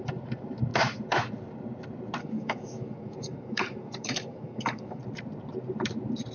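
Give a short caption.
Irregular sharp plastic clicks and snaps from the Asus G53S's palmrest cover as it is pressed down and its clips seat into the laptop base.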